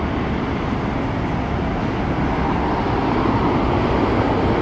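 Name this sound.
diesel locomotive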